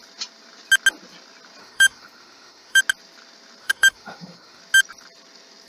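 Countdown timer beeping: one short, high beep each second, a few of them in quick pairs.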